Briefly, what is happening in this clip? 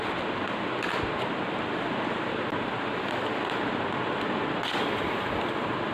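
Sharp clicks and taps of a cardboard SSD retail box being handled and its flap worked open, about seven in all.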